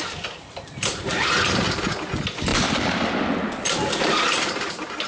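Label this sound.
lawnmower pull-start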